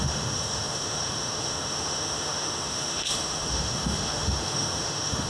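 Steady high-pitched insect chorus, with one short sharp click about three seconds in and a few soft low thumps soon after.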